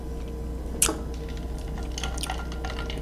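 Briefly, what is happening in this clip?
Close-up chewing of a mouthful of creamy fettuccine alfredo with seafood, mouth closed, with a few soft clicks.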